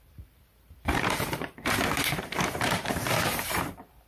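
Paper takeaway bag rustling and crinkling as a hand rummages inside it, in two spells: a short one about a second in, then a longer one of about two seconds.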